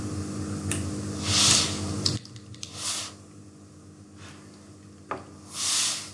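A few faint, sparse clicks from a computer mouse or keyboard, with soft hissing swells between them. A low hum underneath drops out about two seconds in.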